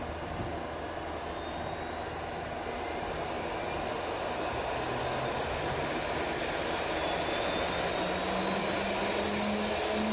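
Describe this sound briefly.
BK117C-2 helicopter starting up: its twin turboshaft engines whine up in pitch as the rotor spools up, growing steadily louder.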